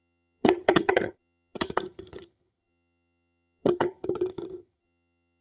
Plastic - Bottle - Drop - Falling - Bounce - Empty - Concrete - Hollow
Recorded this in my backyard at midnight, my neighbors probably hate me now.
Recorded on a Tascam DR-70D with a Rode NTG-3.
File is stereo but contains two of the same mono track for ease of use.
Slight compression, EQ, cleaning and limitting added for extra cripness.
Plastic, Bounce, Empty, Falling, Bottle, Concrete, Hollow, Drop